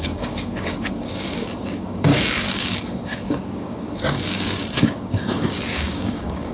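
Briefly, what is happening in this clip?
Hands punching down and pulling at risen yeast dough: soft sticky tearing and squishing as the dough deflates and is folded.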